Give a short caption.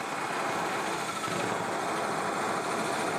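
Electric metal shears running and cutting through galvanized steel sheet.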